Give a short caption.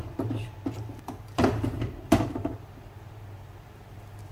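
Metal spoon and fork knocking and scraping against a glass baking dish as mashed potato is spooned and spread.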